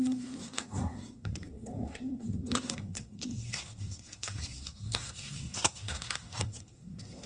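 Paper rustling and crinkling in the hands, with many sharp crackles, as a small bundle of cut-out paper circles is flexed and handled.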